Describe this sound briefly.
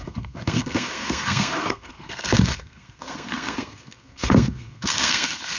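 A cardboard shoe box being handled and a thin plastic bag crinkling as a leather wingtip shoe is unwrapped, broken by several sharp knocks of the box and shoe set down on a wooden floor.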